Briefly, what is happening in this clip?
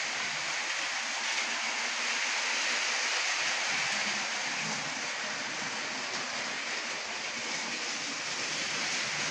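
Lego train rolling on plastic track, a steady hissing rattle of wheels and motor.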